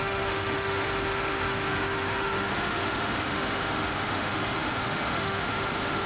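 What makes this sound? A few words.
car engine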